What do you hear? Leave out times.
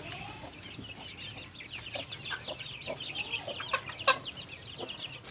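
A flock of chickens clucking.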